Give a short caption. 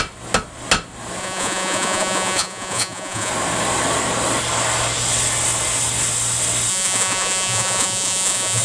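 Hand hammer forging a hot bronze bar on a steel anvil.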